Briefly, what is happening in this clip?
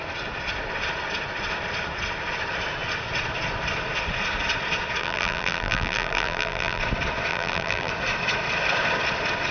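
A ground firework fountain spraying sparks with a steady rushing hiss that slowly grows louder.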